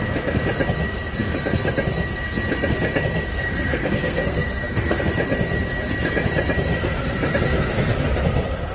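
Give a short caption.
Electric intercity passenger train passing close by.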